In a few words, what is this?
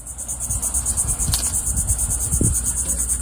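insects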